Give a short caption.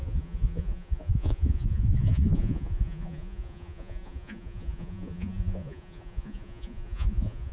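Low, uneven wind rumble on the microphone with scattered small clicks and knocks of gear being handled in an aluminum fishing boat.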